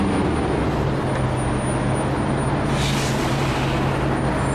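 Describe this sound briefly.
Seoul city bus engines and traffic.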